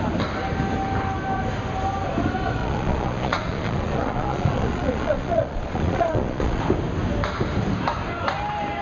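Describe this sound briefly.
Candlepin bowling alley in play: balls rolling down wooden lanes and pins clattering.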